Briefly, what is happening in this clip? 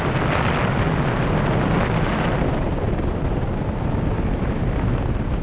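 Airflow buffeting the camera's microphone as a tandem pair descend under an open parachute canopy.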